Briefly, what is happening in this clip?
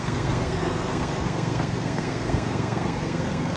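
Wind rumbling on the microphone of a bicycle riding through a flooded street, with water washing under the tyres.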